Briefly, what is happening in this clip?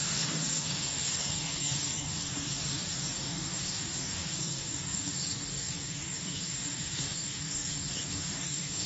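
Steady outdoor night hiss with an even, high-pitched drone of night insects.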